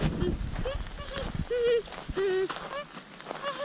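A child's voice making short wordless humming notes, about six brief nasal tones, with a low rumble in the first second and a half.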